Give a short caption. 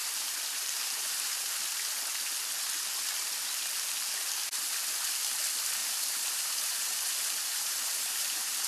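Henri Studio three-tier Renaissance fountain running, water spilling over each tier and splashing down into its Grando basin. A steady, even splashing with no change.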